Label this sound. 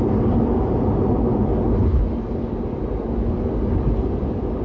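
car interior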